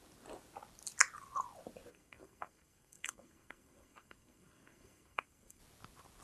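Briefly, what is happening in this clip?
A macaron being chewed close to a clip-on microphone: soft crunches and wet mouth clicks.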